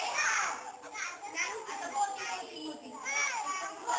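A group of young children's voices, chattering and calling out over one another with high-pitched voices, as an audience at a puppet show.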